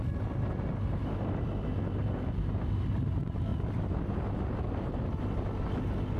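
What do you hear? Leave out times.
BMW R1250GS boxer-twin engine running steadily as the motorcycle rides along, with wind noise on the microphone.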